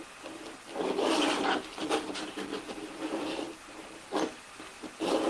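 Bar magnets being slid and scraped across a tabletop by hand, in several drawn-out rubs, with one sharp click about four seconds in.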